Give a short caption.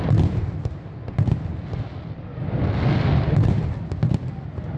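Aerial fireworks shells bursting.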